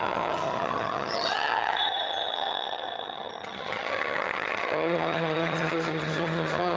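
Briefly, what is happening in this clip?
Futsal ball being kicked and bouncing on a hard indoor court, with spectators' voices echoing in a large sports hall.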